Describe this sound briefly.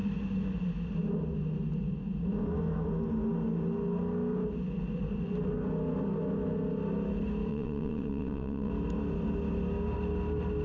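A 1999–2004 Ford Mustang race car's engine heard from inside the car at racing speed.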